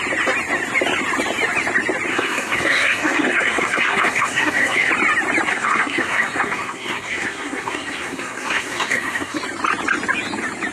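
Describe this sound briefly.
A large flock of 32-day-old broiler chickens clucking and cheeping without a break, many birds calling over one another.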